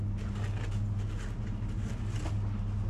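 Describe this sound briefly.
Boat engine running steadily at an even pitch while the boat is under way, with wind on the microphone and occasional short sharp noises over it.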